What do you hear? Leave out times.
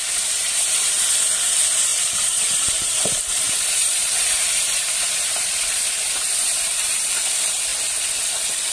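Chicken pieces sizzling steadily as they deep-fry in hot oil in a kadai, with a few light clicks scattered through.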